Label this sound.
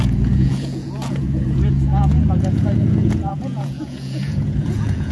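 vehicle engine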